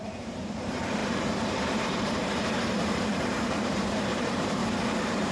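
Tobu 100 series Spacia electric express train passing over a level crossing. The rumble of its wheels on the rails swells about half a second in, holds loud and steady, and begins to ease off near the end as the last car clears.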